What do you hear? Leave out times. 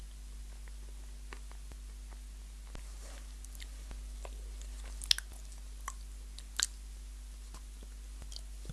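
Close-miked biting and chewing of soft, crumbly chunks of edible clay dipped in a clay cream: irregular crunches and wet mouth clicks over a steady low hum.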